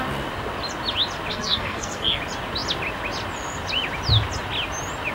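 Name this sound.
birds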